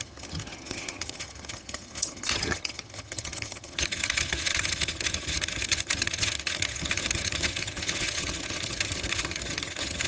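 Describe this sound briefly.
Birch bark and split kindling catching and crackling in a small steel box stove.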